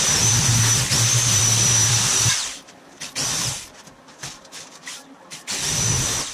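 Drill-driven sheet-metal shear cutting thin aluminium sheet: a steady high whine for about two and a half seconds, then a few short bursts and a second shorter run near the end.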